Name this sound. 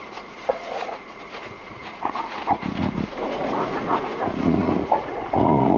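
animal growl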